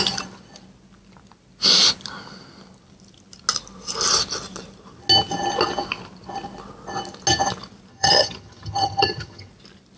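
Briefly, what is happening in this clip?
Close-up eating sounds: soup taken noisily off a metal spoon.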